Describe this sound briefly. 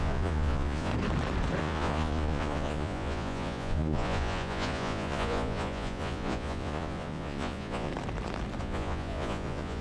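Steady rain falling on a city street, a constant hiss with many small drops ticking.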